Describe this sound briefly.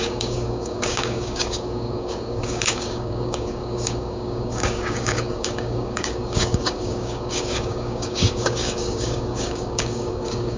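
Trading cards being handled and slipped into plastic sleeves: scattered light clicks and taps.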